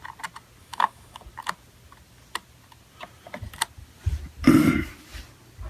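Light, scattered clicks and rustles of fingers twisting two bared wires together and handling the plastic inside an opened Keurig 2.0 coffee maker, with one louder brushing rustle about four and a half seconds in.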